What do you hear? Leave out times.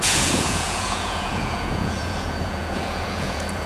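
Diesel freight locomotives led by Illinois Central 6250 rolling slowly past, their engines running with a steady low drone.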